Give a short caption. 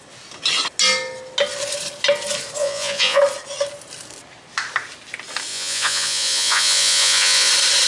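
Wooden spoon stirring and knocking charred onion and ginger in a hot enameled cast-iron Dutch oven, with a short squeaky scrape.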